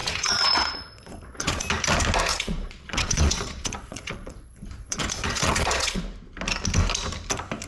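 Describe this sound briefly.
Dillon 750 progressive reloading press being cycled by hand: repeated metallic clanks and clinks from the ram.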